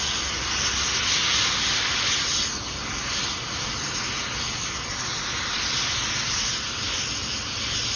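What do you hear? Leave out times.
Large mound of burning safety matches.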